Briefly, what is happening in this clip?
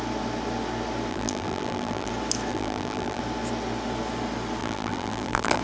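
Steady room hum with a few small metallic clicks and ticks from a brass padlock cylinder being handled as its plug is slid out with a plug follower.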